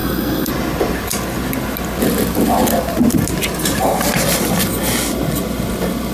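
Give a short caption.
Small metal hand tools and fingers handling the metal base of a diecast Matchbox Field Car model: several sharp, light clicks of tool or part on metal, scattered singly, with soft rubbing and handling noise between.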